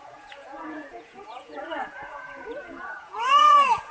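One loud, arched, meow-like call from a black, yellow-billed bird, probably a myna, a little after three seconds in. It rises then falls in pitch and lasts about half a second, over faint distant voices.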